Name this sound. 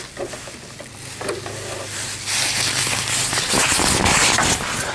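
fabric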